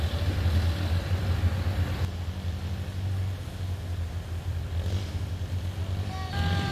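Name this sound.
speedboat engine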